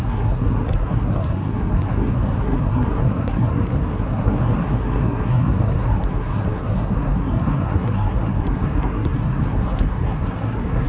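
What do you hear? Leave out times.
Steady road and engine noise heard from inside the cabin of a car driving at speed: a constant low rumble of tyres and engine with no siren sounding.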